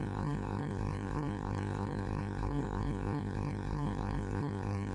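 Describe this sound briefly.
A steady, unchanging hum made of several low pitches at once, holding the same level throughout, with no rise, fall or break.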